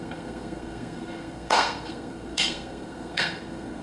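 Three sharp hand clicks, the first about one and a half seconds in and the rest just under a second apart.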